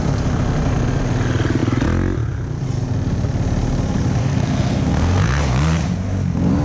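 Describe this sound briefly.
Enduro dirt bike engine close to the on-board camera, revving up and down as the bike is ridden along a rough dirt trail.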